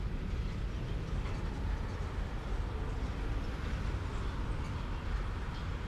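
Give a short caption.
Double-stack container freight train rolling steadily across a railway overpass: continuous loud wheel-and-rail noise of the passing cars, strongest in the low end.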